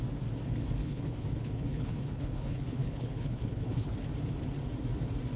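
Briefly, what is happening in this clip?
Steady road noise inside a moving car's cabin on a wet highway: a low, even rumble of tyres and engine with a fainter hiss of water and rain over it.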